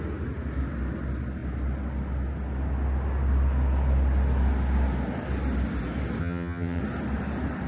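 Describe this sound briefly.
Road traffic noise.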